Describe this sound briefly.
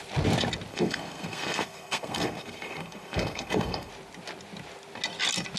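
Irregular clinks, knocks and scrapes as a strap and its metal hook are handled and taken off a log, with a few sharper knocks among them.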